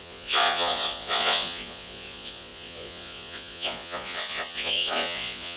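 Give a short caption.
A metal spoon scraping and knocking inside a steel mixer-grinder jar as powdered roasted wheat flour is emptied out into a glass bowl.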